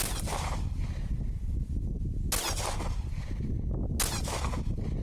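Ruger SR9c 9mm pistol firing three single shots, about two seconds apart, over a steady low rumble.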